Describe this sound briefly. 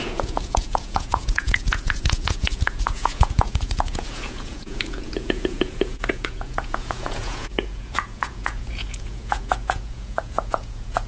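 Rapid tongue clicking close to the microphone.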